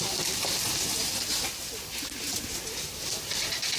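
Birds calling low among scattered soft knocks and rustles, with one sharp click a little over two seconds in.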